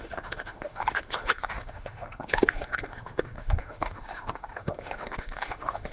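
German Shepherd puppy eating from a bowl: wet chewing and smacking in quick, irregular clicks, with a few louder ones near the middle.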